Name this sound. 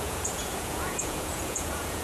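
grackle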